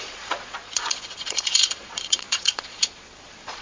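Light metallic clicks and rattles from a Fox-body Mustang parking brake lever assembly as its locking pin is pulled and the spring-loaded self-adjuster winds up the cable slack, pulling the cable taut. The clicks come as a quick irregular run from about a second in, then thin out.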